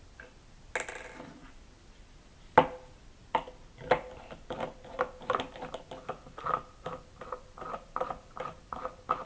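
Plastic pill crusher being screwed down by hand onto a pill: a short scrape about a second in, then a run of small, irregular plastic clicks and ticks, a few a second, from the threads turning and the pill being squeezed.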